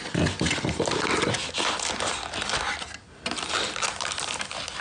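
Crinkling crackle of a 2019-20 Panini Prizm basketball retail pack's plastic-foil wrapper being handled as it is taken from the box, with a brief pause about three seconds in.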